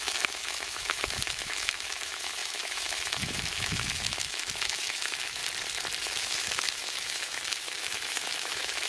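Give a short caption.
Chicken pieces, carrots and garlic sizzling in a wok over an open wood fire: a steady frying hiss with fine crackles.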